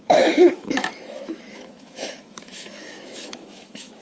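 Cloth rustling and small clicks as a turtle wrapped in a towel is handled close to the phone, with a brief voice sound near the start.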